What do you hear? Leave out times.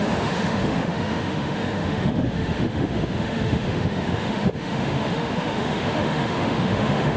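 Heavy surf from a rough, storm-whipped sea breaking on rocks: a continuous loud wash of noise.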